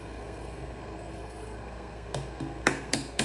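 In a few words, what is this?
knocking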